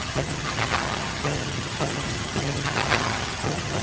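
Low, steady drone of propeller aircraft engines with a crackly hiss over it, its tone shifting a few times.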